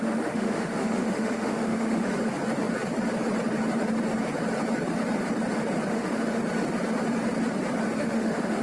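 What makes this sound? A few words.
engine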